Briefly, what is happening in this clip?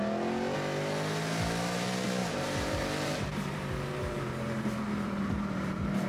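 BMW E90 M3's 4.0-litre V8, running with its primary catalytic converters removed and no rear muffler, heard from inside the cabin.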